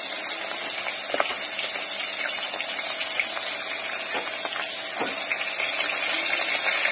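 Fish pieces frying in hot oil in a kadai: a steady sizzle with a few scattered pops.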